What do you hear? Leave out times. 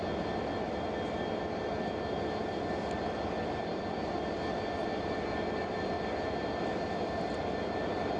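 Freightliner Class 66 diesel locomotive's two-stroke V12 engine running steadily as it hauls a container freight train slowly past, with the wagons' wheels running on the rails.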